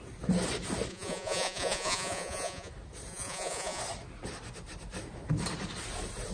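Cloth shop rag rubbing and wiping across the machined deck and cylinder bores of a Slant Six engine block, cleaning it before the cylinder head goes on. Two brief knocks stand out, about half a second in and a second before the end.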